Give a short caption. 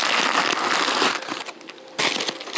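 Plastic packaging crinkling and crackling as an item is unwrapped by hand.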